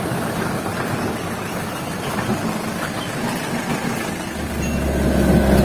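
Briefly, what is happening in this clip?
Heavy diesel machinery running at a riverbed sand-loading site.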